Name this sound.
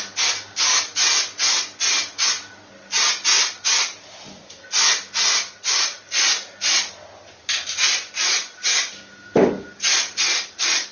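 spray can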